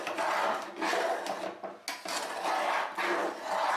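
Metal spatula scraping the bottom of a stainless-steel saucepan full of foaming cleaning liquid, in repeated rasping strokes roughly once a second. It is working loose burnt-on residue from the pan.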